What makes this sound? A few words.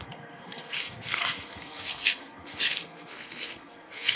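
footsteps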